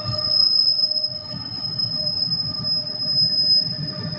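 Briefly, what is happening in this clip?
NJ Transit electric commuter train pulling out, its wheels squealing on the rails.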